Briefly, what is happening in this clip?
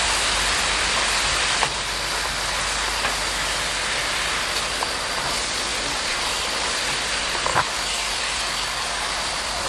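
Spicy seasoning sauce sizzling and bubbling steadily in a nonstick frying pan around braising semi-dried pollack over medium heat as it reduces.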